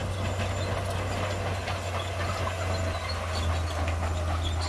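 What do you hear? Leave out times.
Shantui bulldozer's diesel engine running steadily with a deep, even drone, with scattered small clicks and clanks over it.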